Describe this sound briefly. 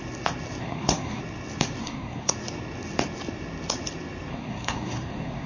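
A handmade sponge squishy shaped like a senbei rice cracker, pressed by thumbs over and over, giving a sharp click or snap with each press, about ten in all at uneven intervals: its built-in 'pakipaki' snapping effect.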